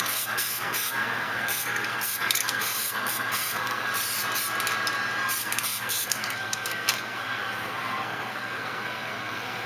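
Aerosol spray can of primer hissing in many short bursts over the steady blowing of a Ryobi heat gun. The spraying stops at about seven seconds in, leaving the heat gun running on its own with a thin steady whine.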